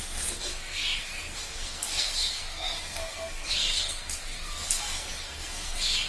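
Wet mouth sounds of eating rice by hand: a series of short lip smacks and chewing noises about a second apart, with a few sharp clicks, over a steady low hum.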